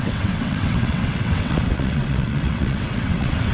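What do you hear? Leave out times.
Container train's wagons rolling past: a steady rumble of steel wheels on the rails, with clicks from wheels crossing the rail joints.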